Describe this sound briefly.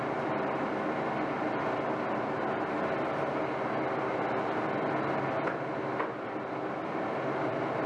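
Electric motor-driven shop machinery running steadily with a constant hum, plus a few faint clicks.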